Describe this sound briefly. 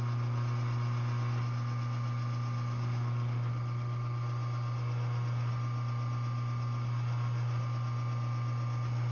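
Rocket R60V espresso machine's pump humming steadily while an espresso shot is extracted at the nine-bar stage of a pressure-profiled shot.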